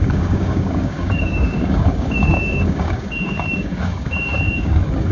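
Yamaha jet ski's engine running with a low rumble while it backs out in reverse. A high, steady warning beep sounds about once a second, five times.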